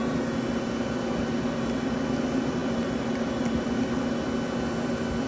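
Sunfirm CHT 5680 CNC horizontal lathe running with its spindle turning slowly in second gear: a steady machine hum with a constant low tone and an even mechanical noise.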